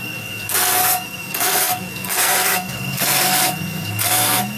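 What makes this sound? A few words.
MIG welder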